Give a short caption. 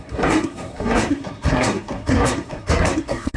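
Old Ruston single-cylinder horizontal diesel engine running steadily, with an even, slow, repeating beat.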